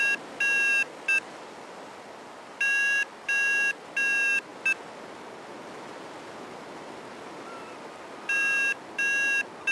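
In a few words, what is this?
variometer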